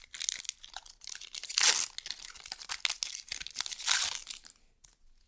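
Foil wrapper of a Magic: The Gathering booster pack being torn open and crinkled by hand: a dense crackling, with two louder crinkles about two and four seconds in, dying away near the end.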